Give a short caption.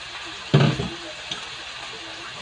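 Chopped onion and garlic sizzling in hot oil in a stainless steel pot while a wooden spatula stirs and scrapes, clacking against the pot many times.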